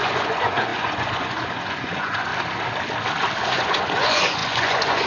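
Hands splashing and churning swimming-pool water: a continuous watery rush with many small splatters, starting about a third of half a second in.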